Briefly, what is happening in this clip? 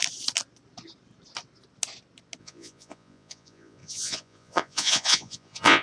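Trading cards being handled with a soft plastic card sleeve.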